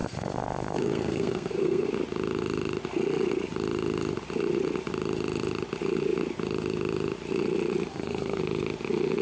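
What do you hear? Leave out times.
Domestic cats purring close up.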